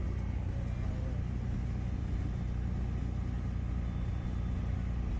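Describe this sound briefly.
Detroit Diesel Series 60 12.7-litre inline-six diesel running steadily under way at highway cruise, heard from inside the semi truck's cab.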